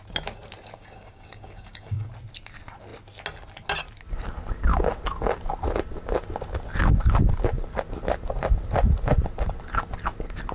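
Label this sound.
chewing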